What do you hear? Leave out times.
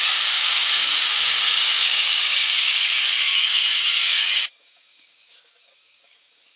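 Corded angle grinder cutting through a metal scooter handlebar tube, a loud steady grinding.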